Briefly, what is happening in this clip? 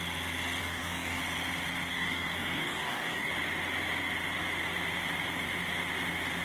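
Light aircraft's piston engine and propeller droning steadily at a constant pitch, heard loud from inside the cockpit.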